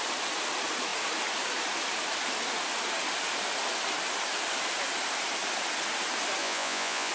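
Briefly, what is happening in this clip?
Mountain brook rushing steadily over rocks, partly buried under snow.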